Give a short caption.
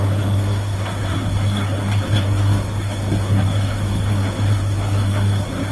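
Bosch WFG2020 washing machine's drum motor running on a Cotton 60 wash, turning the drum and tumbling the wet laundry.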